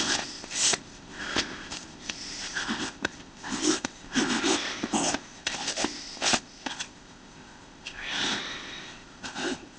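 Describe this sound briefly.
Metal screw-on front cover of an OpticStar AR90S refractor being turned by hand onto the tube's threads.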